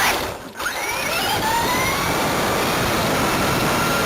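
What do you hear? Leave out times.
Small electric motor whining at a steady high pitch over a loud rushing noise.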